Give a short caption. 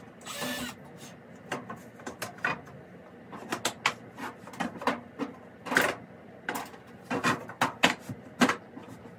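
Handheld power drill boring holes in a wooden shelf board in short bursts, among a string of clicks and knocks from the board and drill being handled.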